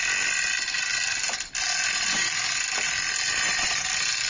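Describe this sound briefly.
Hand-chain hoist being worked to lift a heavy boat shaft tube: a steady, loud ratcheting clatter of chain running through the block.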